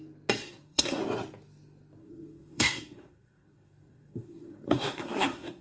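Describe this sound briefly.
Chef's knife chopping green bell pepper on a plastic cutting board: irregular knocks of the blade striking the board, some in quick runs, with short pauses between them. A steady low hum runs underneath.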